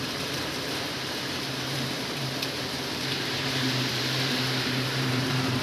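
Heavy rain falling steadily, an even hiss, with a steady low hum that comes in about one and a half seconds in.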